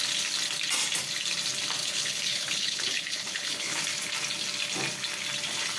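Pekasam, fermented river fish, sizzling and crackling in hot oil in a wok. A metal spatula knocks and scrapes in the wok, about half a second in and again about four and a half seconds in, as the fish is turned and lifted.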